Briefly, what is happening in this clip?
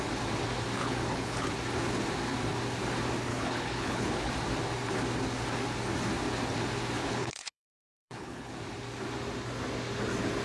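Dishwasher running.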